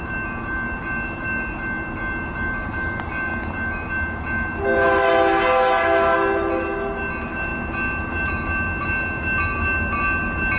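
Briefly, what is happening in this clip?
Grade-crossing warning bells ringing steadily while bilevel passenger cars roll past with rail clatter. After a cut, the bells keep ringing at another crossing, and an approaching diesel locomotive sounds its horn.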